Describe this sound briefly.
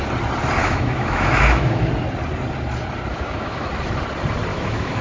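International DT466E inline-six diesel of a 1998 International 4900 truck running with a steady low rumble as the truck moves off.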